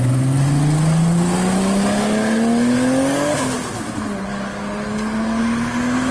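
Mk4 Toyota Supra's engine accelerating hard, its pitch climbing steadily through one gear for about four seconds, dropping at an upshift, then climbing again through the next gear.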